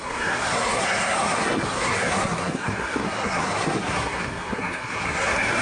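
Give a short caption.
An engine running in the background, its level rising and falling.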